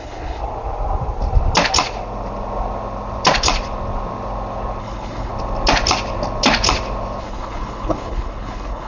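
Pneumatic brad nailer firing four times into the wooden planter's top trim, each shot a sharp double crack, over a steady low rumble. Everything cuts off abruptly near the end.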